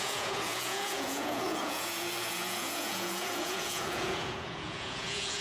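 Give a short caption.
Toyota GT86 drift cars drifting, their engines revving up and down with the throttle while the tyres squeal and hiss through long slides.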